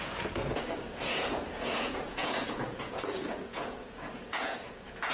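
Utility knife cutting through a sheet of cardboard in a quick series of short scraping strokes, about two a second.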